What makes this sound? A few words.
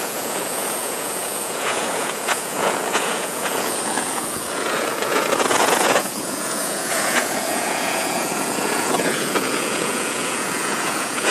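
propane torch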